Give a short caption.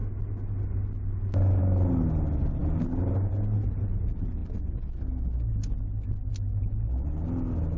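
Toyota AE86's 4A-G four-cylinder engine heard from inside the cabin while driving. The revs rise and fall several times, with steady running in between. The owner found it trouble-free in every situation tried.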